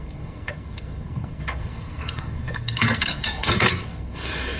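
Porcelain teacup and saucer clinking: a quick run of sharp clinks about two and a half seconds in, over faint scattered ticks.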